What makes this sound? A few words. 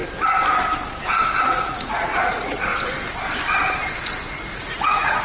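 animal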